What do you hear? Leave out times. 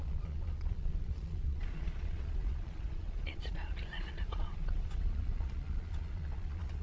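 Deep, steady rumble of a car ferry's engines and hull, heard inside a passenger cabin while the ship rocks in a rough sea.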